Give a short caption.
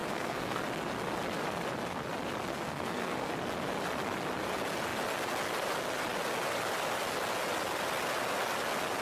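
Steady rushing of a high-pressure water jet discharging from a dam outlet, fading a little.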